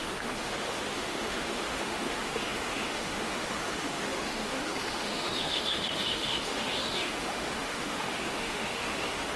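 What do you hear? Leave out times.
Steady low hiss of background noise.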